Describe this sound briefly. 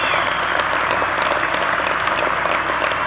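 A large hall audience applauding steadily, many hands clapping at once.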